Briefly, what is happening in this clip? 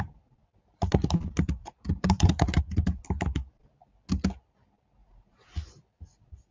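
Irregular clicks and soft knocks of handling at a table, picked up by a table microphone.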